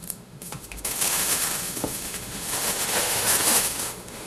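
Tissue paper crinkling and rustling as hands rummage through it. A few light taps come first, and the dense crinkling starts about a second in and lasts most of the rest.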